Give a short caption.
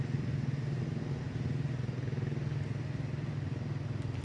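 A motor vehicle engine running with a steady low drone that holds the same pitch and level throughout.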